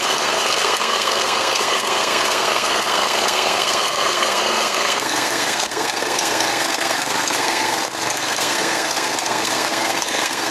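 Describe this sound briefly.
Small engine of a walk-behind tobacco transplanter running steadily.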